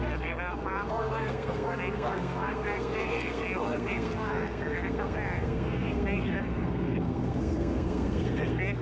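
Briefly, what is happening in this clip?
Outlaw Late Model race cars' V8 engines running hard around an asphalt oval, a steady drone with pitch that rises and falls again and again as cars pass.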